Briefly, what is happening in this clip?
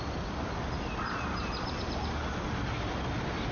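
Outdoor background.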